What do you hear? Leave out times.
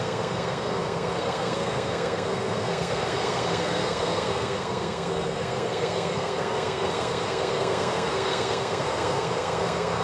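Boeing 737-700's CFM56-7B turbofan engines at taxi power as the airliner rolls past close by: a steady jet rush with a low hum and a thin high whine, swelling slightly as it passes.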